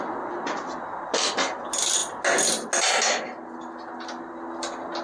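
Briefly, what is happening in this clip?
Metal clanks and clinks of a socket wrench and bolt as the last engine mount bolt is worked free.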